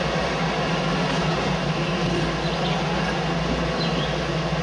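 Jeep engine running steadily at low speed, heard from inside the cab as an even low drone.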